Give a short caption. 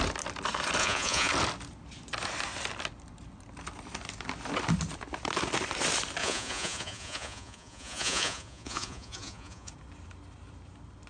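Plastic grocery bags and wrapping crinkling and rustling in short bursts as groceries are handled and unpacked.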